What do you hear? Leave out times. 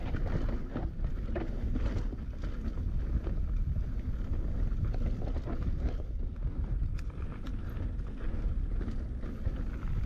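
Mountain bike descending a rough dirt trail at speed: constant clattering and knocking of the bike and tyres over roots, rocks and loose ground, under a heavy steady rumble of wind on the microphone.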